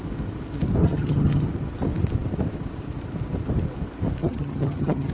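Wind buffeting a phone's microphone in uneven gusts, a low rumbling noise that rises and falls.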